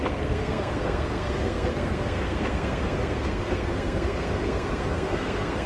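Steady low rumbling roar of a large shopping-mall atrium's background noise, with no distinct voices standing out.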